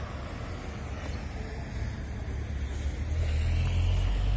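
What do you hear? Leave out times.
A car passing on the street.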